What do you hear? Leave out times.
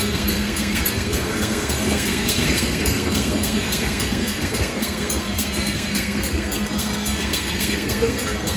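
Tank cars of a freight ethanol train rolling steadily past on the rails, with a continuous low rumble and the rattle of wheels on track.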